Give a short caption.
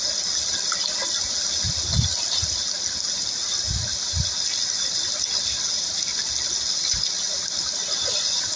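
Shallow stream rushing steadily over a gravel bed, with occasional low thumps.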